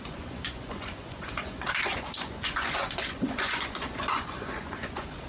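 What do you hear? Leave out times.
Paper butter wrapper crinkling as a stick of butter is unwrapped by hand.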